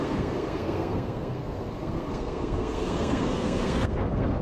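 Wind buffeting the microphone over surf washing against jetty rocks, a steady rushing noise that drops off abruptly near the end.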